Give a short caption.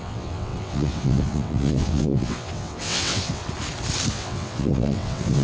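Wind buffeting the microphone in uneven gusts.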